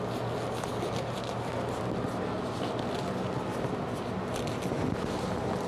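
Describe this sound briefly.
Thin disposable exam gloves being pulled onto the hands, with many small crackles and rubbing sounds, over a steady background hum.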